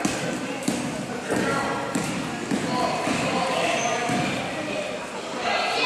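A basketball bouncing on a gym floor: a few sharp, irregular bounces, about half a second, one second and two and a half seconds in, over indistinct voices.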